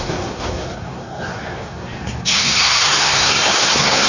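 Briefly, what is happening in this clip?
Dosa batter sizzling on a hot tawa.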